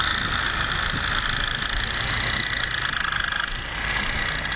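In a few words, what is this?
saw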